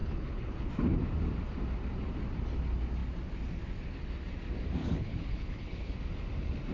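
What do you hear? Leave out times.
Coach bus engine running with a steady low rumble as the bus rolls slowly up a ferry's steel loading ramp, with several irregular heavy clanks as its wheels cross the ramp's metal plates.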